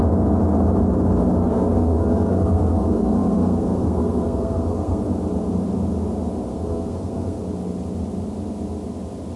Sound effects > Other mechanisms, engines, machines
sfx2 = Frequency Rising with Heavy Reverb
I built a Wien Bridge oscillator one day out of idleness and a craving for solder smoke. Then, I recorded it. Some of the transitional moments I found dramatic. I also felt reverb-dramatic, so I added a lot.
bizarre, enormous, echo